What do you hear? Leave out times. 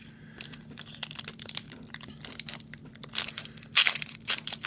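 Foil wrapper of a hockey card pack being torn open by hand.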